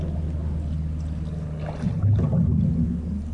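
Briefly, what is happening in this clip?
A solo canoe being paddled: paddle strokes in the water and water moving along the wooden hull, with the odd knock, picked up by a camera fixed to the canoe, unevenly loud with brief lulls.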